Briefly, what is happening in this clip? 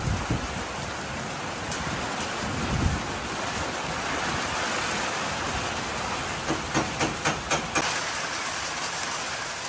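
Heavy rain pouring down onto a paved yard and nearby roofs, a dense steady hiss.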